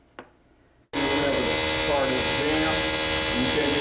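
Battery-powered hydraulic rescue tool's motor running with a loud, steady buzz that starts abruptly about a second in. Faint voices sound beneath it.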